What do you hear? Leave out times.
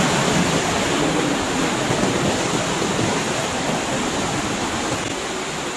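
Shallow rocky stream rushing over boulders: a steady hiss of running water that slowly grows fainter.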